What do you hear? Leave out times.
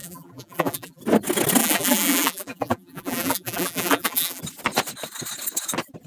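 Hand work on wooden chair parts: scattered knocks and clicks of wood and tools being handled.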